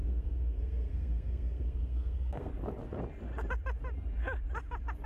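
Steady low drone of a car ferry's engines heard on board, with people's voices coming in about halfway.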